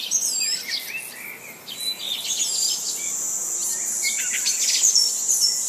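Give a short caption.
Songbirds chirping.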